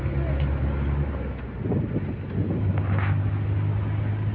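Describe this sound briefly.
A passenger van's engine and road noise, heard from inside the cabin while driving.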